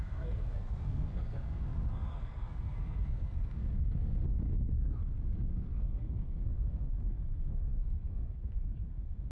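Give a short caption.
Wind buffeting the microphone.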